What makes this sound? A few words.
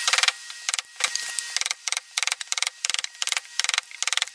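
chisel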